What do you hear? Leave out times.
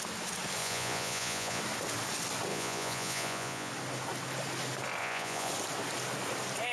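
Wind and water noise around a small boat on open water, over a low steady hum.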